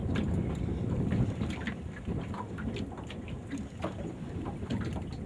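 Wind buffeting the microphone in a gusty rumble, over water slapping against the hull of a small fishing boat on open river water.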